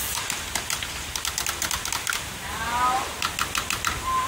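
A small metal spoon clicking lightly against a drinking glass: a quick run of light taps, then another short group of taps about three seconds in.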